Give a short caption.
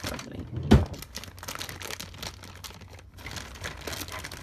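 Clear polythene bag crinkling and rustling as hands open it and handle the plastic model-kit sprues inside.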